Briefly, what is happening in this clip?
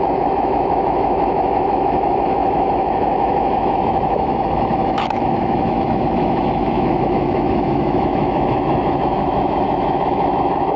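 A motor running with a steady, unbroken hum, heard through the water.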